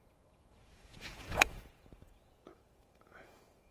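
A golf swing: the club swishes through the air and strikes the ball with one sharp, crisp crack about one and a half seconds in. The contact is solid.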